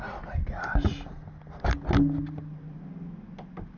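A man's voice muttering indistinctly under his breath, then two sharp knocks close together about two seconds in.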